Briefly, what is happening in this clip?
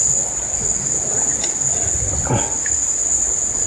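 Insects droning steadily in the forest, a continuous high-pitched buzz on two pitches.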